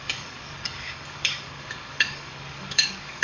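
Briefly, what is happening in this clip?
Utensils clinking and tapping against dishes: about a dozen light, irregular clinks.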